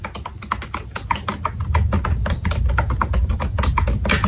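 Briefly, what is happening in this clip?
Fast continuous typing on a GEEZER KYP100 wireless keyboard with round typewriter-style keycaps: a dense run of key clicks, with a few louder strikes.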